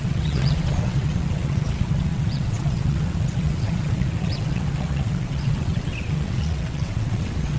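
Outdoor riverside ambience: a steady low rumble with a few faint, brief bird chirps scattered through it and a thin, steady high-pitched tone.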